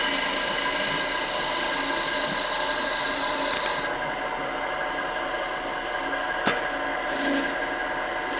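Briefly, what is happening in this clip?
Wood lathe running with a steady hum while a handheld turning tool cuts a spinning wooden rolling-pin blank with a continuous rasping scrape.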